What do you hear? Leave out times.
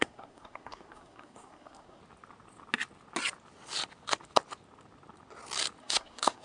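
Kitchen knife chopping on a steel frying pan: a quick run of sharp taps as garlic cloves are minced.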